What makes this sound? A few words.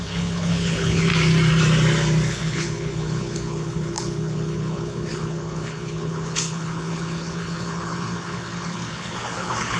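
motor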